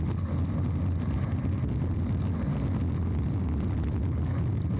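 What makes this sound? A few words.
skateboard wheels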